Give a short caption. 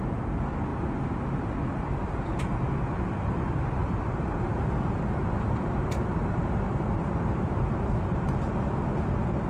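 Steady low roar of an Airbus A380 cabin in flight, airflow and engine noise, with a few faint clicks.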